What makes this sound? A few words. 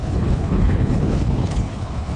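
wind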